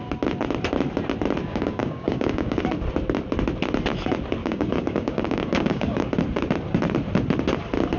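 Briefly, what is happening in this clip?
Fireworks display in full barrage: shells and crackers bursting in rapid, unbroken succession, one loud bang tumbling over the next.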